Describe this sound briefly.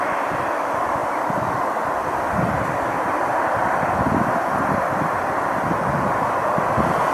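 Outdoor ambience.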